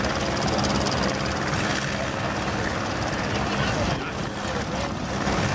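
Vintage combine harvester's engine and machinery running steadily, a continuous mechanical drone.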